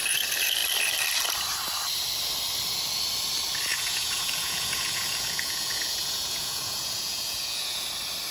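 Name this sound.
steam locomotive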